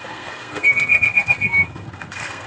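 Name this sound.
whistle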